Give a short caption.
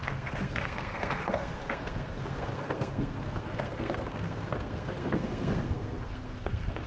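Wind buffeting the microphone and water rushing past the hull of an Impulse 26 sailboat under way, with scattered light clicks.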